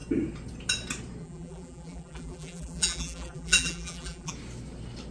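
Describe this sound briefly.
Metal kitchenware clinking.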